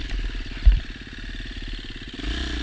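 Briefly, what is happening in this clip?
New KTM EXC enduro motorcycle's engine, being run in, ridden along a trail with the revs rising and falling with the throttle.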